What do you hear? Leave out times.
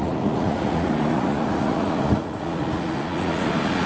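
Claas Tucano 560 combine harvester running while harvesting barley.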